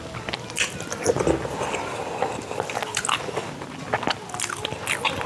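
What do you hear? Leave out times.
Two people eating soft idli with sambar by hand: quiet chewing and mouth sounds with scattered small clicks.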